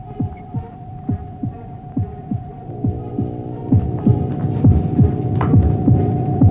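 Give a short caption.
Film soundtrack suspense effect.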